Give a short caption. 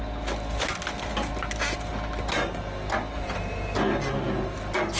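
Halverson HWP-140 firewood processor head on an excavator cutting firewood.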